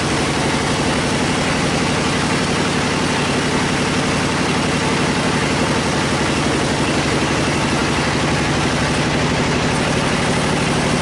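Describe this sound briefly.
Band sawmill running steadily while its blade cuts through a large log.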